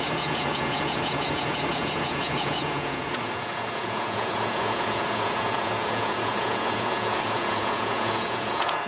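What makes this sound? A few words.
lathe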